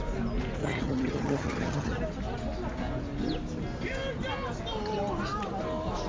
Soundscapes in the pandemic: Maybachufer market, entrance area
(Sony PCM D50, Primo EM172)